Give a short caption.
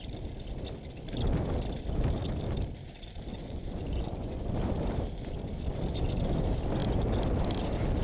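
Mountain bike riding down a loose, rocky trail: tyres rolling and crunching over gravel and stones.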